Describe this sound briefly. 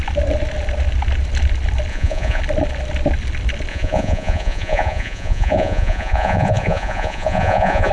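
Water heard from under the surface while snorkelling.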